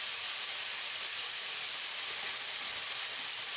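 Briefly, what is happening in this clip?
Veal strips sizzling steadily in hot oil in a frying pan.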